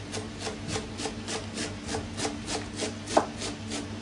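Chef's knife chopping celery on a wooden cutting board: an even run of quick knocks, about three a second, with one harder stroke about three-quarters of the way through.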